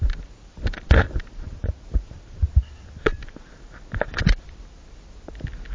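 Irregular knocks, clicks and rubbing close to the microphone as a handheld action camera is gripped and moved during a rock scramble, with the sharpest knock about a second in and more around three and four and a half seconds.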